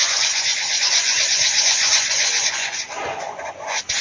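Yellow felt-tip sketch pen scribbling on paper in quick back-and-forth strokes as it colours in a shape, with a short break a little after four seconds.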